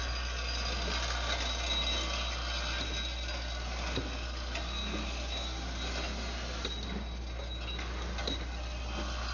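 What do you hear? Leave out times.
Bolt feeder with a reciprocating ram elevator and straight-line vibratory orientor running: steel bolts clatter and tick continuously against the steel chute and track, over a steady low hum.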